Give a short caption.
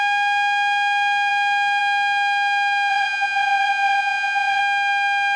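A siren set off by a ceremonial push-button.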